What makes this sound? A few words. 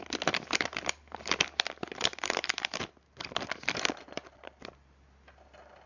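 plastic bag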